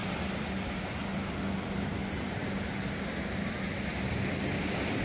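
Ocean surf breaking and washing over shore rocks, a steady wash of noise that grows a little louder near the end.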